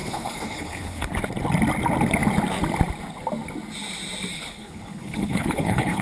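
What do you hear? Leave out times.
Scuba divers' breathing heard underwater.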